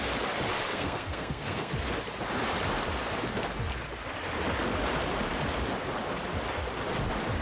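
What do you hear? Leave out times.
Water splashing and churning continuously as bull hippopotamuses fight and charge through a river, the dominant bull driving off a younger male.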